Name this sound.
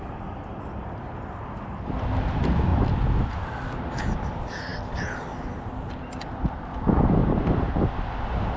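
trolling motor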